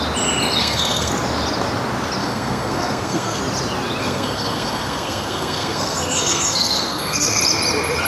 Manlleu, Barcelona, España - Passeig del Ter 2
Passeig del Ter 2